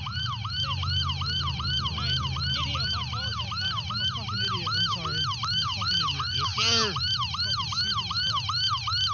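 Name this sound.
siren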